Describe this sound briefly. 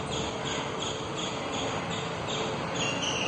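Insects chirping in an even, repeating rhythm over a steady background hiss.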